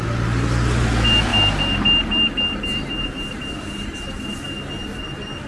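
A road vehicle passes with a low rumble that fades out about one and a half seconds in. Then a pedestrian crossing's audible signal starts beeping, a rapid high-pitched pulsing tone that signals the green man to cross.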